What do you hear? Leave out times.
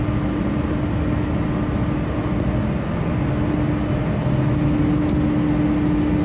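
Nicolas Correa L30/58 CNC bed milling machine running under power, its B and C axis milling head swivelling.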